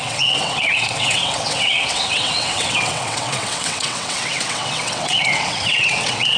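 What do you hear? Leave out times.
Honeybees flying in numbers around their wooden hives.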